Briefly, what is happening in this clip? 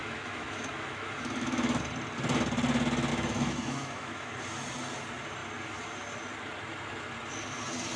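Metal lathe running: a steady hum of motor and gearing.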